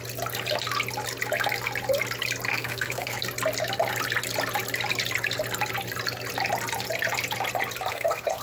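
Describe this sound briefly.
Aquarium water bubbling and trickling in a goldfish tank: a dense, even crackle of small splashes over a steady low hum.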